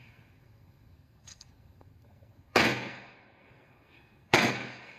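Two pistol shots from a Glock 22 in .40 S&W, about two seconds apart, each a sharp crack trailing off over about a second.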